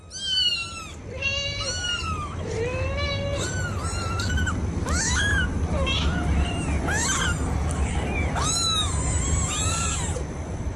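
Kittens mewing over and over: many short, high-pitched calls that rise and fall, with a couple of lower, longer calls among them and a steady low rumble underneath.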